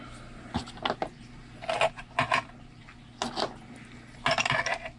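Scattered clicks and crackles of small drone parts and their plastic packaging being handled and set down on a bench scale, with a longer crackling rustle near the end.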